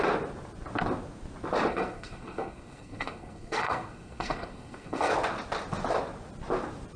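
Irregular footsteps and scuffs, about one or two a second, with one sharp click about a second in.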